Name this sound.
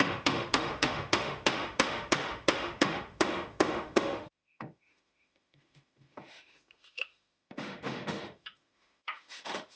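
hammer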